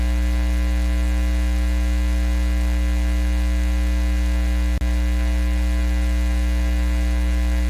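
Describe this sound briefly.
Steady electrical mains hum on the audio feed.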